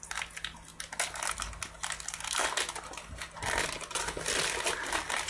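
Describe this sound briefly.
Foil trading-card pack wrapper crinkling as it is torn open and handled, a dense run of crackles.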